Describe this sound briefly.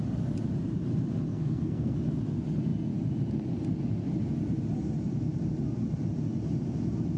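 Jet airliner cabin noise in flight: a steady low rumble of the engines and rushing air heard from inside the cabin.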